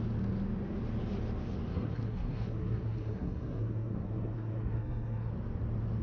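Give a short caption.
A boat engine running with a steady low drone.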